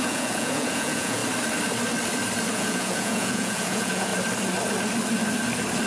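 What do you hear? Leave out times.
Rotary veneer peeling lathe running, turning a log against its knife and peeling off a continuous sheet of thin wood veneer: dense, steady machine noise with a low hum that slowly rises in pitch.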